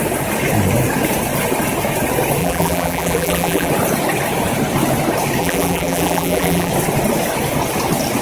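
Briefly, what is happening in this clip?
Shallow mountain stream running steadily over rocks.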